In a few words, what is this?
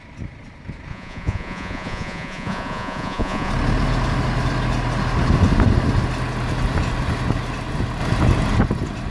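tractor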